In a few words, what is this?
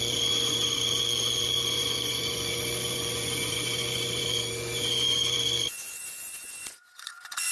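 bandsaw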